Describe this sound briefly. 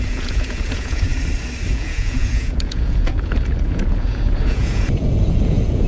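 Mountain bike rolling fast down a dirt trail: a steady low rumble of wind on the microphone and tyres on dirt, with scattered clicks and rattles from the bike.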